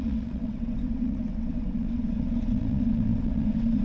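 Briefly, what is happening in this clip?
A sportfishing boat's engines running steadily, a low even hum, with churning water beside the stern.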